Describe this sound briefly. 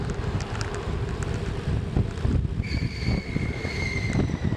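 Wind rushing over a bicycle-mounted camera's microphone with road and tyre noise while riding at speed in a group of road bikes.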